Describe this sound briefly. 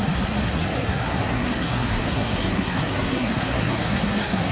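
Freight train cars rolling steadily past, the wheels rumbling on the rails.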